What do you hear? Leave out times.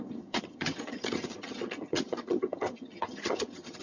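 Leatherworking at a bench: irregular clicks, taps and short scrapes as steel rulers and a square are picked up, set down and slid, and stiff vegetable-tanned leather is cut with a knife and moved, over a faint steady hum.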